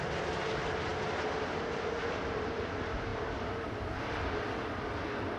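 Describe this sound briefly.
Airbus A340-500's four Rolls-Royce Trent 500 jet engines roaring as the airliner rolls out on the runway after touchdown.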